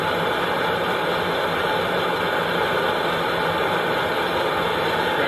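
Coleman Exponent Denali liquid-fuel stove burning at full output with its fuel valve open after priming: a steady, even rush of pressurised fuel burning at the burner, a sign the generator is hot and the stove is running properly.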